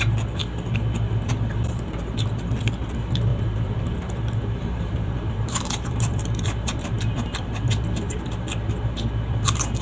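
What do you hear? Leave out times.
Close-miked eating by hand: chewing and small wet mouth clicks, with light taps and rustles as fingers pick rice and fish off the plate.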